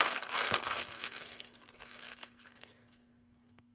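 Small clear plastic zip bag crinkling as it is handled and opened, fading out after about two and a half seconds. Then a few light clinks near the end as small metal bat charms tip out into a palm.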